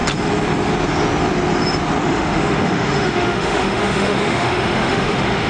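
E656 electric locomotive moving off with its train, its motors and cooling blowers giving a loud, steady hum over wheel and rail noise.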